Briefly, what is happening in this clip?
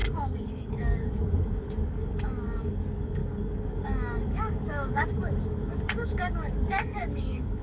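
Steady low rumble of a car on the road, heard from inside the cabin.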